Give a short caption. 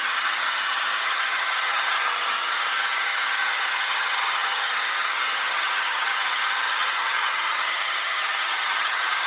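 Belt sander running as wooden knife-handle pieces are pressed against the belt.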